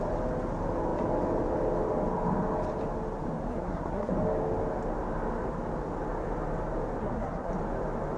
Vyžuonos, Lithuania, inside the rain pipe
Abandoned distillery. Microphones in the rain pipe.
Utenos apskritis, Lietuva, 2 November 2020